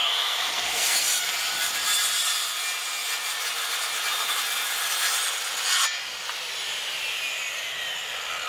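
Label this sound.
circular saw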